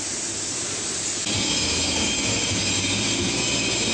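A steady hiss, then about a second and a half in a machine starts suddenly and runs steadily with a low hum and a high whine.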